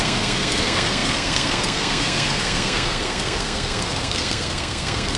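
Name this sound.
ambient noise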